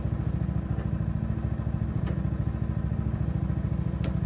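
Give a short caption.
Portable sawmill's gasoline engine running steadily, with scattered sharp clicks and knocks over it.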